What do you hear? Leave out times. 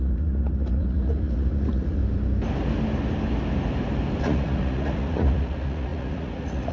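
Getting out of a parked car: a steady low hum inside the car gives way to the steady noise of a parking garage as the door opens.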